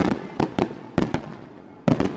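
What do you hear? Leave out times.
Aerial fireworks shells launching and bursting in rapid volleys of sharp bangs, with a few short lulls between volleys.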